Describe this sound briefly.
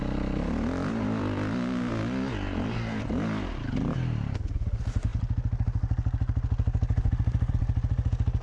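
KTM EXC 450 enduro bike's single-cylinder four-stroke engine, revving up and down as it is ridden over rough ground.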